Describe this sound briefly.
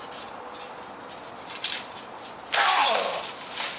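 Bodies landing on a backyard trampoline: a few light thumps.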